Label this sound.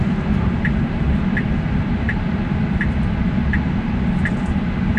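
turn signal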